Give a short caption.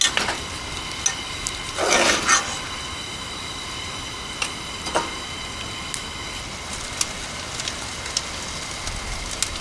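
Curry simmering in a saucepan on a portable gas stove: a low steady sizzle, with scattered clicks and knocks of utensils and containers.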